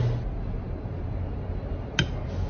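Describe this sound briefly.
A metal spatula scraping and clinking in a wok of sizzling braised fish head and tofu, over a steady low hum.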